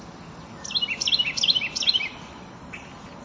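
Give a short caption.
Carolina wren singing.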